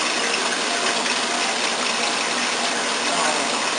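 Steady rushing and splashing of water circulating through a saltwater reef aquarium, with the hum of its pump underneath.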